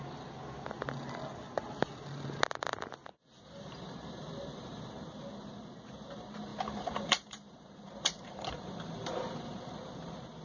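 Scattered light clicks and taps of hands and multimeter probes working on a small drone at a bench, over a steady low hum. The sound drops out briefly just before three and a half seconds in.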